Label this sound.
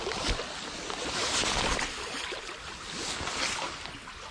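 waves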